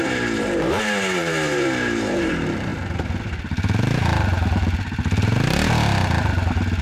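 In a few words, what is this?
motorcycle engine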